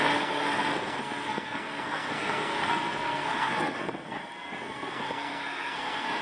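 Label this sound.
motorcycle engine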